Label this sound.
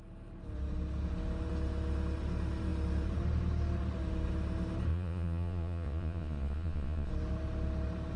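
mini excavator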